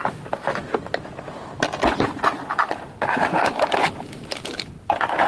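Wrapped trading-card packs and a cardboard card box being handled: crinkling and rustling of the pack wrappers, with scattered clicks and taps as the packs are lifted out of the box.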